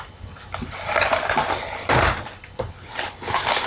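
Scattered handling noises as a candy box is moved about in the hands, with one louder dull thump a little after two seconds in.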